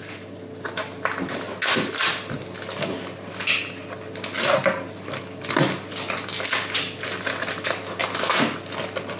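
Irregular sharp clicks and knocks, roughly one a second: kitchen utensils and dishes being handled during food preparation.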